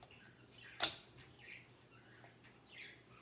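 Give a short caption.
Sharp metallic clicks and clacks from the slow-locking bolt of a Savage Rascal rifle being worked and drawn out of the receiver, about nine separate clicks at irregular intervals.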